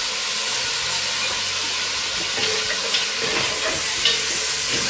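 Small pieces of lamb sizzling as they brown in butter in a pot, a steady frying hiss, with the knocks and scrapes of a spoon stirring them from about halfway through.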